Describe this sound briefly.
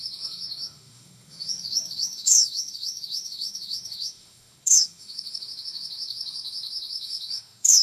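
Male mountain minivet singing.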